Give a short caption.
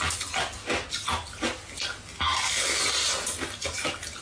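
Close-up chewing and crunching of thin sheets of pink-coloured ice: a quick run of sharp, brittle crackles.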